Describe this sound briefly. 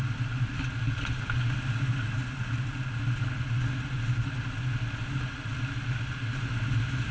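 Steady low rumble of a car driving on a gravel road, heard from a camera fixed to the outside of the car, tyre, engine and wind noise together.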